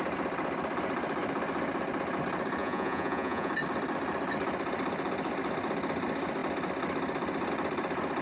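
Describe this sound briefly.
Tractor diesel engine running steadily with a fast, even clatter.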